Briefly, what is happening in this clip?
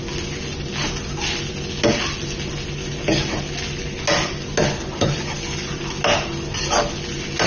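Rice stir-frying in a wok: a steady sizzle.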